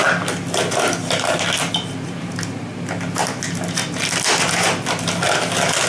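Clear plastic bag crinkling and crackling as it is pulled off a forend tube by hand, a dense run of crackles that thins out briefly and then picks up again.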